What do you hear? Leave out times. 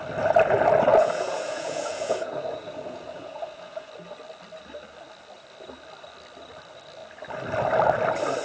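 Underwater scuba breathing through a regulator.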